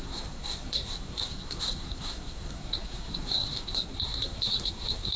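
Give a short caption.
Hedgehogs eating from bowls: faint, rapid, irregular crunching, clicking and smacking, over a low steady rumble.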